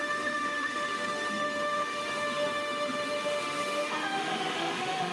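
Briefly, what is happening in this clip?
DB Class 146 electric locomotive pushing a double-deck regional train under power, its traction converter and motors whining in several steady tones over rolling rumble.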